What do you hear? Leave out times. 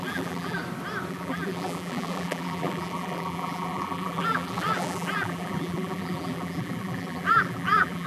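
A bird calling in short groups of three or four repeated arched calls.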